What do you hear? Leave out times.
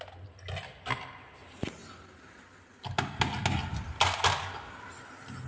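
A plastic toy truck loaded with marbles is handled and pushed over a tabletop.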